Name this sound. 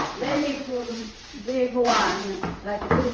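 aluminium foil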